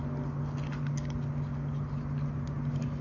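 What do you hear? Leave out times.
A pit bull-type dog licking and biting at a freeze pop in its plastic sleeve: irregular wet smacks, clicks and crinkles. A steady low hum runs underneath.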